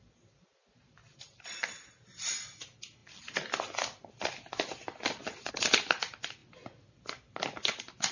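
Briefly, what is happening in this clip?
Plastic packaging pouch holding a USB cable crinkling as it is handled, in a long run of sharp crackles with a few short pauses.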